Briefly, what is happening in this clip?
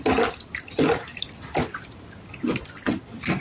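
Deboned chicken thighs being squeezed and rubbed by hand in a bowl of liquid marinade.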